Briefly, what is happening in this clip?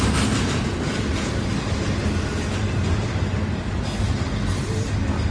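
Double-stack intermodal freight train's container well cars rolling past at close range: a continuous loud rumble of steel wheels on the rails, swelling and easing slightly as the cars go by.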